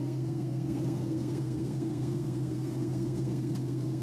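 Steady drone of a jet airliner's engines and airflow heard inside the passenger cabin in flight: a constant low hum that does not change.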